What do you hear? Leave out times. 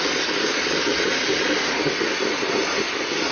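Handheld steam cleaner jetting steam through the fins of an air conditioner's evaporator coil: a steady, continuous hiss.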